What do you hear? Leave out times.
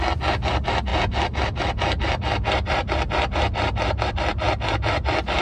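Handheld spirit box sweeping rapidly through radio stations: a fast, even chopping of static that runs on without a break. No voice comes through the sweep; to the listeners it is "pretty quiet".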